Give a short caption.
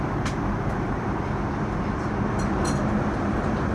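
Steady drone of an Airbus A350-900's cabin noise, the engines and airflow heard from inside the cabin. Faint paper clicks come through as the menu pages are handled and turned.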